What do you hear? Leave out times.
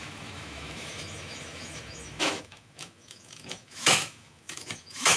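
Porter-Cable 18-gauge cordless brad nailer firing brads into the edge of a plywood worktop.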